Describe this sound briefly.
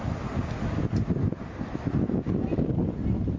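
Wind buffeting the microphone as an uneven, loud low rumble, with crowd voices mixed in.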